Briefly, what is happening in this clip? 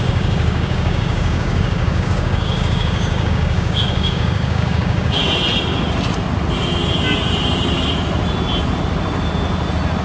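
Steady low background noise with small scattered sounds.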